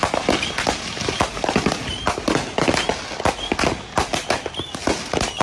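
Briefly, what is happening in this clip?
Many fireworks and firecrackers going off all around at once.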